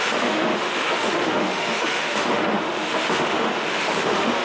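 Aerial fireworks going off: a loud, dense, unbroken crackle with a few sharper bangs mixed in.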